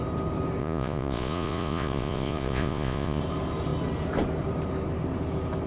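Cummins ISC diesel engine of a Blue Bird CS bus running steadily, heard from inside the passenger cabin. A hiss starts about a second in and lasts about three seconds, and there is a single sharp knock a little after four seconds in.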